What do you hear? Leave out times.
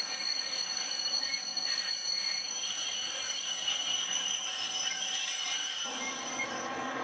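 Class 55 Deltic diesel locomotive with its two Napier Deltic engines running as it hauls a train of tank wagons slowly past.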